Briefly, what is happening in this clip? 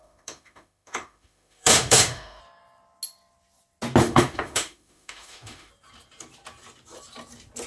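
A hammer striking a steel pin punch against the upper feed wheel shaft of a Better Pack 555eS tape dispenser.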